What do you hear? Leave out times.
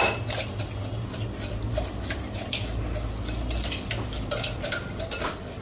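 Metal wire whisk beating wet cookie batter in a glass bowl, its wires clinking against the glass in quick, irregular taps.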